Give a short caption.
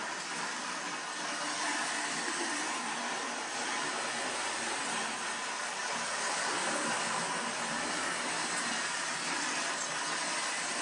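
Distler H0 battery-powered toy train running on metal track: a steady whirring of its small electric motor with the running noise of the wheels.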